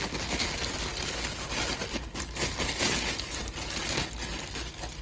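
Thin clear plastic bag crinkling as it is pulled off a fishing reel by hand, with several sharper crackles; it quietens near the end.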